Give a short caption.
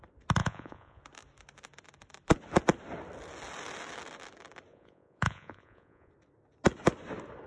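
Consumer firework cakes (9-shot aerial repeaters) firing.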